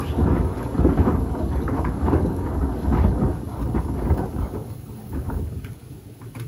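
Beko WDR7543121S washer-dryer drum tumbling a sudsy wash load: water sloshing and splashing, dying away about four and a half seconds in as the drum stops turning, leaving a few faint ticks.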